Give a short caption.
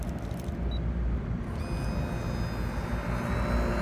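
Radio-controlled hydraulic excavator working its arm and bucket in sand: a steady low hum under a thin high whine from its hydraulic pump.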